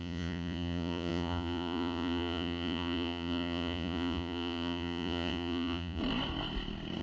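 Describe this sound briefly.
Dirt bike engine running under way, heard from the rider's own bike.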